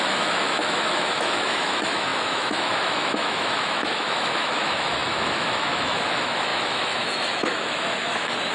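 Blackpool & Fleetwood box car tram No. 40 running away along the street track under a steady rushing noise. A run of six sharp clicks comes about every two-thirds of a second in the first four seconds, and one louder click follows near the end.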